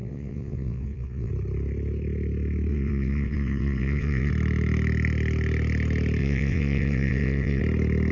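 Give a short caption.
Twin-turbo 13B rotary engine of a 1993 Mazda RX-7 running just after startup.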